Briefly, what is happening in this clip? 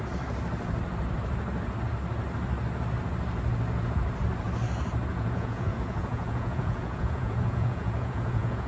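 Steady low background rumble and hum, without change or distinct events.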